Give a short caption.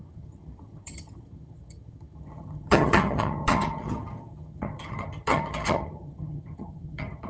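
Hand tools clicking and clanking against the under-step storage box's mounting bolts and nuts as they are tightened, in short irregular clusters of metallic knocks and scrapes.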